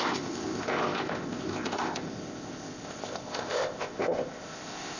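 A series of irregular knocks and thumps, about seven spread over several seconds, heard as footsteps somewhere in the empty building.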